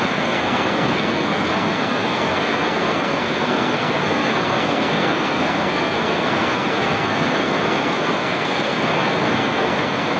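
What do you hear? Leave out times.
Whitewater rapid rushing loudly and steadily as it churns over boulders, heard from right at the water's edge.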